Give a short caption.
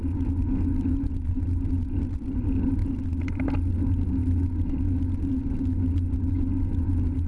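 Steady low rumble of riding noise, wind buffeting and tyre rumble on a wet road, picked up by a GoPro Hero 3 mounted on a road bike's handlebars.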